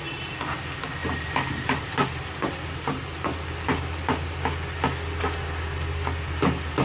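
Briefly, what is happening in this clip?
Beaten eggs sizzling as they fry in oil in a non-stick wok, with irregular sharp taps and scrapes of a slotted spatula against the pan as the egg is stirred and broken into pieces. A steady low hum runs underneath.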